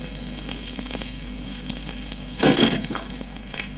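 Butter and oil sizzling faintly as they heat in a steel pan, with a few sharp knocks of utensils on the hob about two and a half seconds in and another near the end.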